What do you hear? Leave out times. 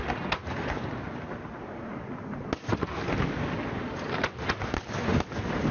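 Aerial fireworks shells bursting in quick succession.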